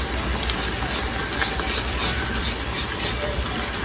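A lemon being zested on a fine rasp grater: light, irregular scraping strokes, over a steady low hum.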